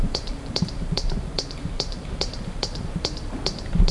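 Water dripping into a stainless steel bowl: a steady run of sharp plinks, about two and a half drops a second.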